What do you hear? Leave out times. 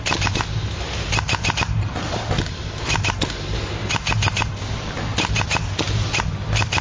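Airsoft rifles firing in short rapid bursts of a few shots each, burst after burst.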